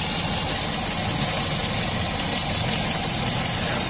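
Premier Padmini's four-cylinder petrol engine idling steadily, running on a freshly rebuilt carburettor fitted with a new kit.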